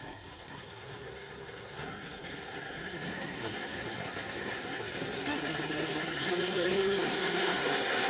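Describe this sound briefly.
Electric motorcycle motor spinning up the chain-driven rear wheel on a stand, run off a 48-volt nickel-metal-hydride battery string.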